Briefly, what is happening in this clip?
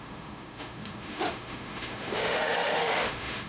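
Tabby cat grooming itself, its tongue licking its fur in a series of small, irregular wet clicks.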